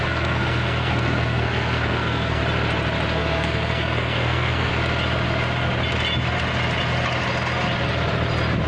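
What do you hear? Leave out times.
John Deere 5050D tractor's three-cylinder diesel engine running steadily, with a higher whine that wavers slightly in pitch.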